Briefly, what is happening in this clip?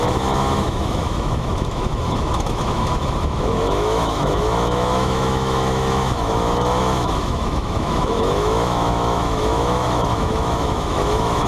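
Polaris RZR side-by-side engine running hard, heard from inside the open cockpit.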